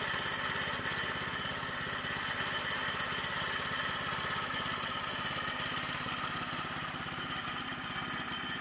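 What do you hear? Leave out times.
The small single-cylinder gasoline engine of a Woodland Mills HM122 portable bandsaw mill, running steadily.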